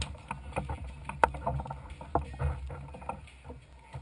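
Beach volleyball rally: sharp slaps of hands striking the ball, starting with the jump serve and loudest about one and a half seconds in. A steady low wind rumble on the microphone runs underneath.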